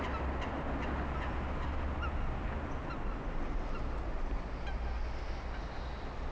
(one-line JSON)
{"title": "Binckhorst, Den Haag - Birds", "date": "2012-02-06 19:04:00", "description": "Some ducks and coots swimming and making some interesting sounds. At 2:25, a small bird came to visit them by flying very close to the water. In the background you can hear the cars driving over the carbridge at the Binckhorstlaan.\nRecorded using a Senheiser ME66, Edirol R-44 and Rycote suspension & windshield kit.", "latitude": "52.06", "longitude": "4.34", "altitude": "1", "timezone": "Europe/Amsterdam"}